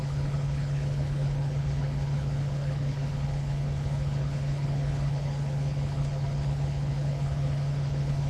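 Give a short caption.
Bombardier Challenger 350 business jet in flight: a steady, unchanging low drone of engine and airflow noise, with faint steady whines above it.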